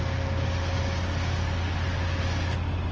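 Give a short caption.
KFI Stealth 4500 electric winch on a Polaris RZR XP Turbo reeling in its line under load as it pulls a pickup truck, over a steady low engine hum.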